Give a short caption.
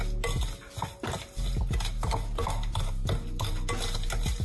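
Raspberries and sugar being stirred and mashed with a wooden rolling pin in a glass bowl: irregular knocks and scrapes of wood against glass and fruit.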